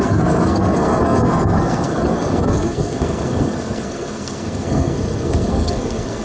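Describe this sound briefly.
Thunderstorm: a steady hush of rain.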